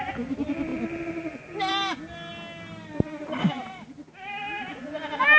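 Goats bleating, a string of separate wavering calls, sometimes two overlapping at different pitches, the loudest near the end. A single sharp tap about two and a half seconds in.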